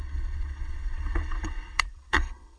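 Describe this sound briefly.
Wind buffeting and road rumble on a handlebar-mounted camera of a moving bicycle, with scattered knocks and rattles from the bike over brick paving.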